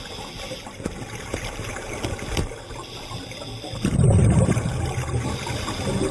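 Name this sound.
diver bubbles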